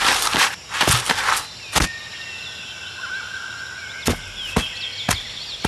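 Sharp knocks and taps: a quick cluster in the first second and a half, one louder knock about two seconds in, then a few single taps spaced about half a second apart near the end. Between them are faint high chirps.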